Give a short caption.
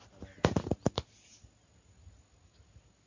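A steady, high-pitched insect drone in the background.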